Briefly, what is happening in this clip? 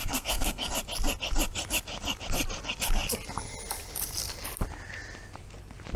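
Hand pruning saw cutting through a hazel stem in quick, even back-and-forth strokes.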